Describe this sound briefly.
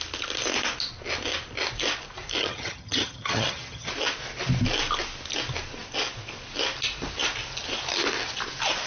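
Crunchy biting and chewing: sweet peppers stuffed with soft cheese and coated in crushed Kurkure being eaten, with irregular crisp crunches.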